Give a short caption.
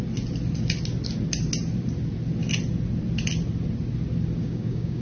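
Small metal clicks and ticks of a Mul-T-Lock dimple lock cylinder's pins and springs being shaken out into a palm.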